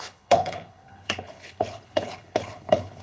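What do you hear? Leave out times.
Metal spoon beating besan batter in a steel bowl.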